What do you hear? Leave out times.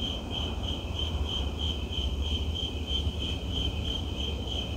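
Crickets chirping in a steady, even pulse.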